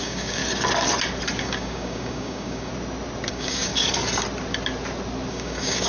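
Knife blade drawn through a sheet of puff pastry dough and scraping on the surface beneath, in three strokes: about a second in, around four seconds, and near the end, with small clicks as the blade meets the surface.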